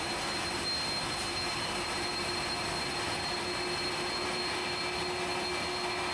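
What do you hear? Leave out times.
Jet airliner engines idling on the apron: a steady high whine over a broad rumble.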